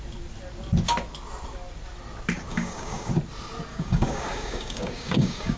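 A few scattered knocks and clicks from handling equipment and cables at close range, the loudest a little before the end.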